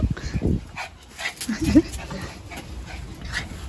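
Small Pomeranian dog giving a few short barks and yips.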